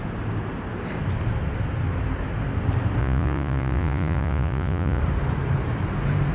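City street traffic: a steady rumble of engines and tyres with a low engine drone.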